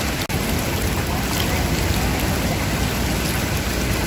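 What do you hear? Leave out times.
Swimming pool water splashing and trickling steadily.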